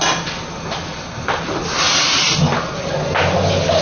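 Light clicks and knocks of kitchen utensils being handled at a counter, with one brief hiss a little over one and a half seconds in.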